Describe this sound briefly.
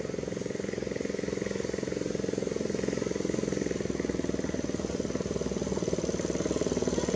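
Outdoor ambience: a steady low hum, like distant engine traffic, that slowly grows louder.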